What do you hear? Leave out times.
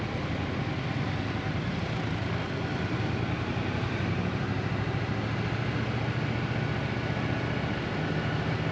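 Triumph Bonneville T120 parallel-twin motorcycle engine running at a steady cruise, mixed with steady wind and road noise.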